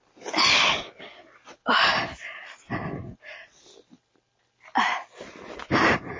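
A woman breathing hard in sharp, noisy puffs and gasps, five of them about a second apart: she is out of breath from the effort of balancing on a stationary dirt bike.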